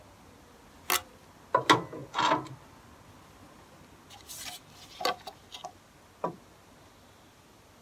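A spirit level and a wooden straightedge knock and scrape against fresh brickwork as they are set against the face of a soldier course to check plumb and alignment. A sharp knock comes about a second in, then a cluster of knocks, a brief scrape about four seconds in, and a few lighter taps.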